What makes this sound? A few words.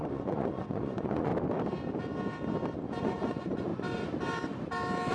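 vehicle horn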